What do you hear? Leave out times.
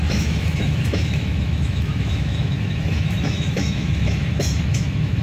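Freight train of covered hopper cars rolling slowly over a grade crossing: a steady low rumble, with irregular clicks and knocks from the wheels passing over the rails.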